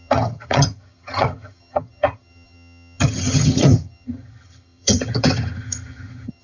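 Glass jar of cleaning solution knocking and clunking as it is handled and set into a watch-cleaning machine's jar holder, with several separate knocks and the sharpest, loudest clunk about three and a half seconds in. Near the end the machine's glass front door is shut with a clunk.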